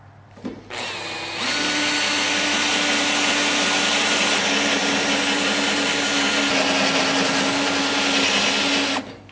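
Electric drill spinning up and boring steadily through the steel upper front crossmember of a Saab 900 to drill out a spot weld. It runs for about eight seconds and stops abruptly, followed by a single short knock.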